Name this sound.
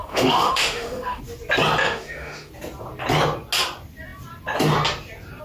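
breathing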